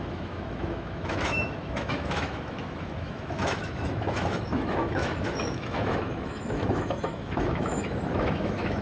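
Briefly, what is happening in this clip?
Articulated tram running past on curved track.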